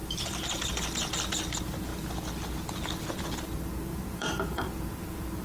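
A stoppered 250 ml glass Erlenmeyer flask, half full of liquid, being shaken by hand: a quick rattling run of small sloshing ticks for a couple of seconds. Then a single sharp knock about four seconds in.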